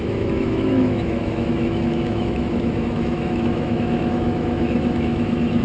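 A boat motor running with a steady hum, its pitch shifting slightly about a second in.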